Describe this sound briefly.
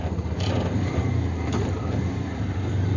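Auto-rickshaw engine chugging in even pulses at idle.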